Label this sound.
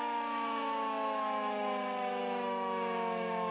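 siren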